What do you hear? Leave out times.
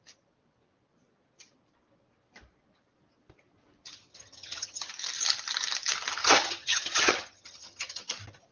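A few light taps.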